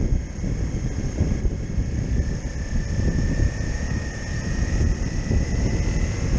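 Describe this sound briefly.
Single-cylinder engine of a Honda CRF250L trail motorcycle running while riding along, with wind rushing over the microphone throughout.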